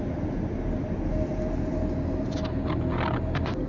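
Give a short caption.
A moving bus heard from inside the cabin: steady engine and road noise.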